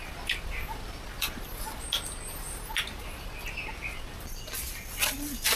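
Five sharp clicks at uneven intervals as something small is handled, then soft footsteps and rustling near the end.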